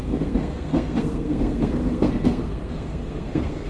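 Hanshin Electric Railway train running along the track, heard from inside the car by the door: a steady low rumble with several wheel clacks over rail joints.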